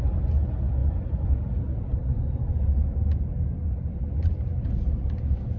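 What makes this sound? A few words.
car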